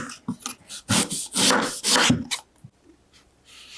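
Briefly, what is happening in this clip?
Kitchen knife slicing a raw sweet potato into thin rounds on a wooden cutting board: two quick runs of crisp cuts, each ending with a tap on the board.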